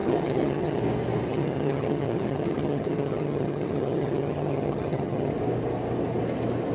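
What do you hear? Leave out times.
G-scale model freight cars rolling past on the garden railway track: a steady rolling rumble with faint light clicks of the wheels over the rails, slowly fading as the train moves away. A low steady hum runs underneath.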